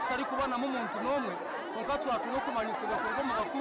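Speech: a man talking, with other voices overlapping.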